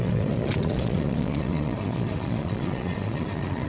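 Steady low hum and rumble of supermarket refrigerated display cases, with a couple of faint clicks about a second in and a brief dropout just before the end.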